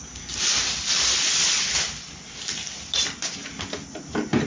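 Handling noise: a rustle, then a run of sharp clicks and knocks, the loudest a little after four seconds in, as the folding pedals of a Gotway MCM5 electric unicycle are swung down and the wheel is handled.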